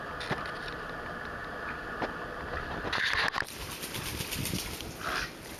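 A steady mechanical hum that stops about three seconds in, right after a loud, brief rustling burst; then a single short duck call about five seconds in, with faint scuffles.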